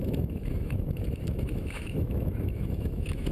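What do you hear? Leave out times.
Wind buffeting an action camera's microphone during a downhill ski run, a loud, rumbling rush that swells and dips, mixed with skis scraping over packed snow.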